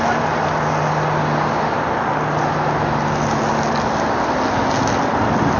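Steady outdoor rumble and hiss with a faint, even low motor hum.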